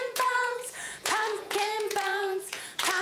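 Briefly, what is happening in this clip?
A class of young children singing a short chorus together in unison while clapping their hands in rhythm as body percussion.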